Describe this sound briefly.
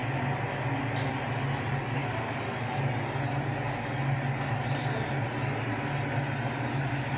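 A steady low machine hum.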